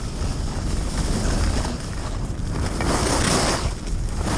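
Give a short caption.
Wind rushing over a GoPro's microphone on a downhill ski run, with the skis scraping over packed snow.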